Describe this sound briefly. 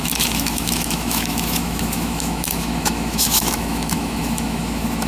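Trading cards being handled and flipped through, a scatter of soft clicks and rustles of card stock sliding against card stock, over a steady low hum.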